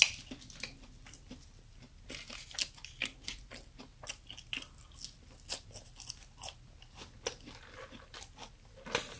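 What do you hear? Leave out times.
Close-miked chewing of crispy fried Chicken McNuggets: many small crunches and mouth clicks.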